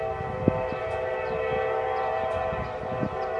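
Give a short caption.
The air horn of an approaching GP59E diesel locomotive sounds the grade-crossing signal: long, long, short, long. It is a steady chord of several tones with short breaks between the blasts.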